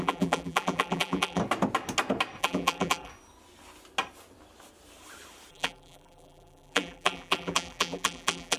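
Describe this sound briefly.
Hammer driving small nails into pallet wood. A lone blow.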